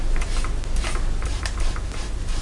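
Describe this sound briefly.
A damp towel rubbed in quick short strokes over the plastic fuselage of a scale-model aircraft, wiping and streaking the weathering wash.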